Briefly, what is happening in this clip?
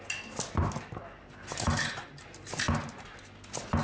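A tennis ball bouncing on a hard kitchen floor.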